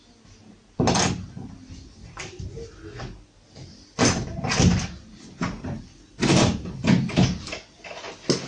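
Fischer metal hollow-wall-anchor setting pliers worked by hand on an M5 cavity anchor in plasterboard: a loud clunk about half a second in, then a string of sharp metallic clicks and clunks as the tool is squeezed and the anchor is drawn tight behind the board.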